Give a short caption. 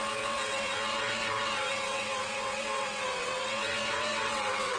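Air-powered die grinder with an abrasive disc stripping paint and rust off old sheet steel: a steady high whine whose pitch wavers slightly as the disc bears on the metal.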